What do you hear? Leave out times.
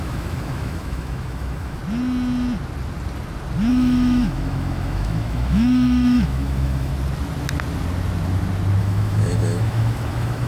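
Mobile phone vibrating.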